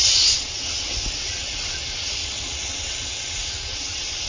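Dental suction hissing steadily, with a louder burst of hiss in the first half-second.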